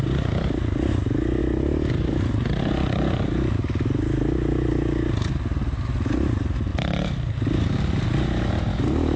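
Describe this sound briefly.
2019 KTM 450 dirt bike's single-cylinder four-stroke engine running under changing throttle on a trail ride.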